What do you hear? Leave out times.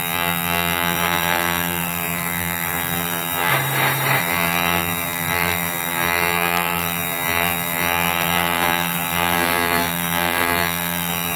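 Hydraulic pump and valves of a 1/14-scale Earth Digger 360L RC hydraulic excavator working as the boom, arm and bucket move, giving a whine that rises and falls with each movement. Under it the engine sound module plays a steady low engine drone through the model's speaker.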